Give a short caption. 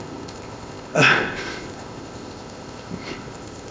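Forceful exertion breaths and grunts from a lifter doing a heavy seated dumbbell shoulder press. A cluster of breaths, a grunt and a low thump come as the dumbbells are hoisted into position.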